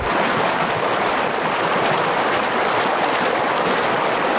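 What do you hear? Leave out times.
Wind rumbling on the microphone.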